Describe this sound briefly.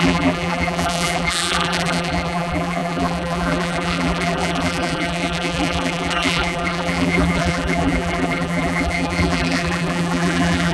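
Freight train rolling past with diesel locomotives running: a steady rumble of wheels on rail, with thin squeals of wheel flanges and a few sharp clanks from the cars.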